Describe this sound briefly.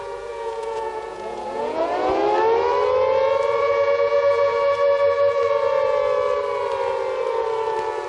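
Siren wailing on two notes at once.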